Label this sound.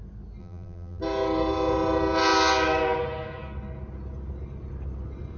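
train horn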